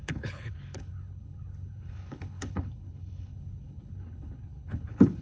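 Scattered knocks and clunks of fishing gear being handled against a kayak's plastic hull, a few early on and a louder cluster near the end, over a low steady rumble.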